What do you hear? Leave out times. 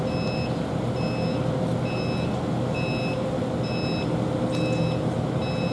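Steady low hum of a running vehicle engine.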